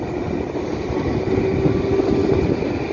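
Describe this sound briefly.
Vintage narrow-gauge electric train rolling slowly past, its wheels rumbling and clicking over rail joints.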